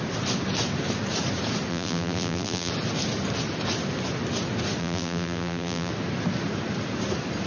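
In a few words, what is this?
dry leaves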